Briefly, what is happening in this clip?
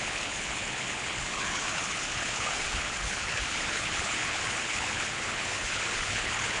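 Steady, even hiss of outdoor ambience, rain-like, over a flooded street.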